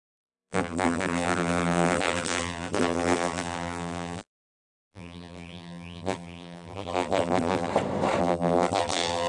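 Skateboard on a low metal flatbar: wheels rolling, with sharp pops and clacks as the board and trucks strike the rail, in two stretches split by a brief silence.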